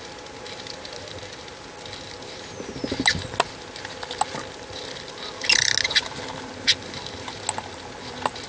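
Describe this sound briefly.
Eating sounds: a wooden spoon and chopsticks clicking and scraping against a ceramic bowl.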